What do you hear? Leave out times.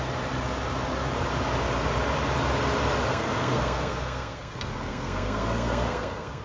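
Diesel engine of a JCB 3DX backhoe loader running under load as it pushes soil, its note rising and falling with engine speed and dropping briefly a few times.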